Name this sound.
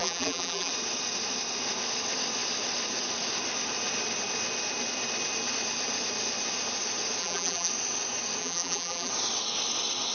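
Lego engine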